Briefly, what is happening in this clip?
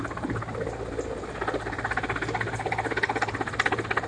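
Helicopter hovering with an underslung load, heard at a distance: a rapid, even chop from the main rotor over a steady low turbine hum.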